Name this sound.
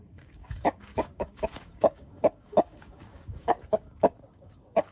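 rooster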